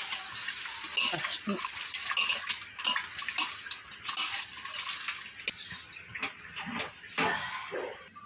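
Raw fish pieces being rubbed and turned by hand in wet turmeric spice paste in a stainless steel bowl: wet squelching and sliding, with the fish knocking against the steel sides about once a second. It dies down near the end.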